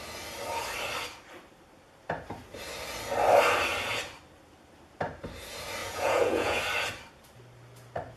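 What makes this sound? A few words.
hand plane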